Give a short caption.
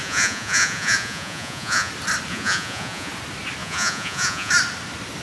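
A bird calling in quick runs of short calls, three to five at a time with brief pauses between runs.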